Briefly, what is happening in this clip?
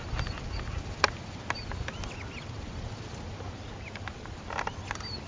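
Lesser whistling ducks calling: short, high whistled notes in quick runs, faint and scattered, over a thin steady high tone.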